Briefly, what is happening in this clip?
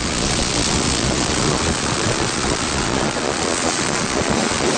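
Steady, loud rush of wind on the microphone, with ocean surf behind it.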